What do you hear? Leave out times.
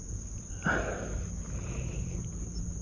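Steady high-pitched chorus of insects.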